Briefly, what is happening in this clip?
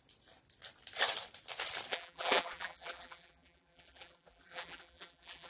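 Plastic packaging crinkling and rustling in irregular bursts as it is handled and pulled off.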